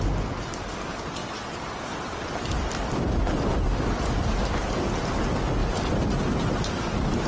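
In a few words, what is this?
rain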